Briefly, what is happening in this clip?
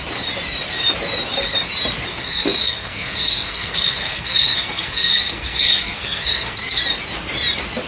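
Many day-old quail chicks peeping without a break, rapid short high chirps overlapping one another. A few knocks sound over them.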